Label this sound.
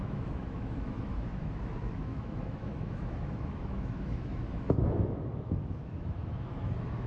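bowling ball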